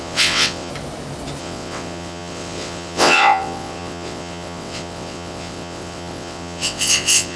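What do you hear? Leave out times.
Metal engine parts clinking and clanking as they are handled on the stripped engine block: separate sharp metallic knocks.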